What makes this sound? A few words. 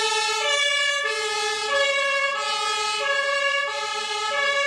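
siren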